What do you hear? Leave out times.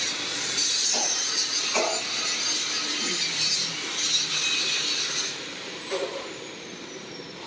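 Angle grinder grinding steel.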